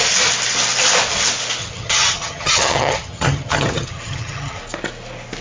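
Trading cards being handled and gathered into a stack, with a few short rustling swipes, then a dull thump about three and a half seconds in.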